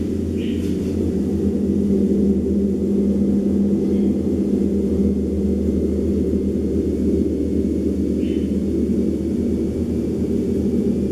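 A 200 cm Javanese giant gong, played with a soft-headed mallet, gives a steady, deep drone of many overlapping low tones. There is a short tick right at the start.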